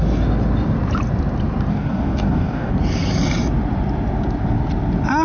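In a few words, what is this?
human cry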